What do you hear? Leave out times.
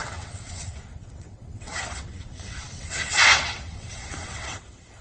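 Clothing and body scraping and rubbing against the inside of a concrete tunnel.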